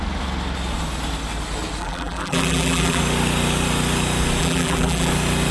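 Norwood LumberPro HD36 portable bandsaw mill's gas engine running steadily under load as the band blade saws through a squared log, cutting off boards. The sound shifts abruptly a couple of times.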